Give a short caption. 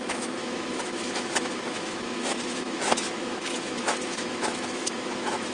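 A masking stencil being peeled by hand off a spray-painted board, with irregular crackling and rustling as the mask comes away.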